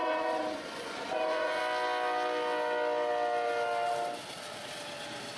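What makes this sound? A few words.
train horn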